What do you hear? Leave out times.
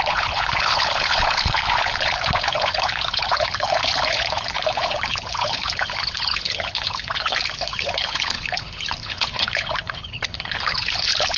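Water pouring and trickling out of the slits of a plastic-bottle shrimp trap lifted from a river.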